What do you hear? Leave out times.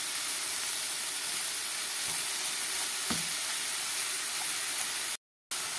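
Minced meat and chopped onion sizzling steadily as they fry in a pan, with a wooden spoon now and then knocking and scraping against the pan as it stirs.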